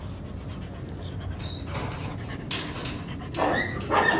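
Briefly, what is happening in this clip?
A dog making a few short, soft vocal sounds.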